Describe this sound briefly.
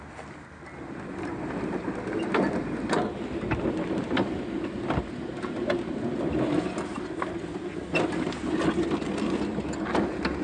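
A 1:8 scale model locomotive chassis running along its track.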